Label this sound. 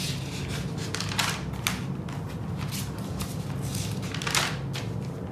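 rustling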